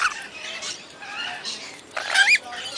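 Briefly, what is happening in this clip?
A flock of lorikeets screeching and chattering all at once in a constant shrill chorus, with a few dull bumps here and there.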